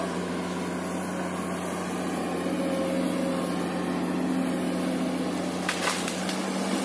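Komatsu PC200 excavator's diesel engine running steadily under hydraulic load. There is a sharp crack at the start and a pair of cracks about six seconds in, from wood snapping as the boom pushes a tree over.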